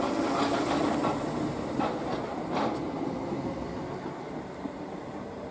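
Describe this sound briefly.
Electric multiple unit of the Class 321 type pulling away from the platform. Its traction motor whine levels off and fades as the sound draws away, with wheels clicking over rail joints a few times.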